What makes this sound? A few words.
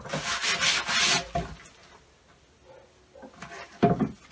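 chisel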